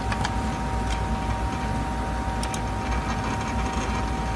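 Steady hum of a running SGI Indy workstation, with a constant two-note whine from its fan and 15,000 RPM SCSI drive. A few faint clicks over it, the sharpest about two and a half seconds in.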